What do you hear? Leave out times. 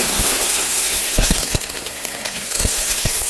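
Shark Navigator upright vacuum running with its brush roll spinning, crunching and rattling as it sucks small hard debris up off a shaggy rug. Loud crackling surges, with sharp clicks of bits striking inside, come and go over a steady motor whine as it is pushed back and forth through the pile.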